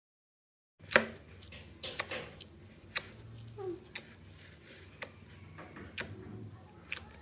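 Fingers kneading and squishing clear glitter slime in a glass bowl, starting about half a second in: sticky crackling with sharp clicks and pops roughly once a second, the loudest pop at the start.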